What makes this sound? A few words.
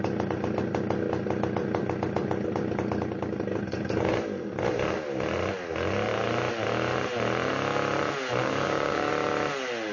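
chainsaw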